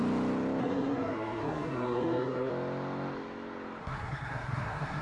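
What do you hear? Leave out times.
Koenigsegg Agera RS twin-turbo V8 with titanium exhaust accelerating past among other supercars and motorcycles, revving up several times with a short drop in pitch at each gear change.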